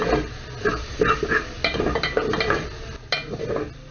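Wooden spoon stirring and scraping chicken gizzards as they sizzle in an open aluminium pressure cooker, with irregular knocks and scrapes against the pan. Little fat is left, and the meat has begun to stick and brown on the bottom of the pan.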